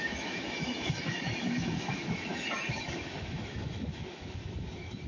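Express passenger train's coaches running past at speed, the wheels clattering over the rail joints in a dense, irregular rhythm. A thin high ringing from the wheels and rails fades out about halfway through.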